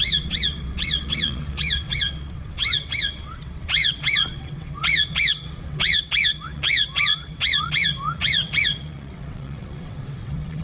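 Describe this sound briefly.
Rose-ringed (Indian ringneck) parakeet screeching.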